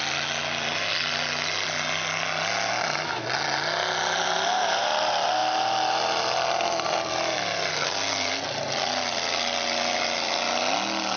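Lifted mud-bog trucks' engines revving hard as they plough through a mud pit, the engine note rising and falling repeatedly with the throttle.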